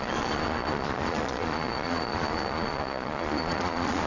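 Steady outdoor background noise with a bird cooing faintly a couple of times, low and curved in pitch, over a thin high whine that stops near the end.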